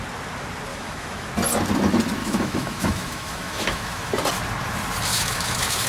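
A motor vehicle's engine over steady outdoor background noise, getting louder about one and a half seconds in.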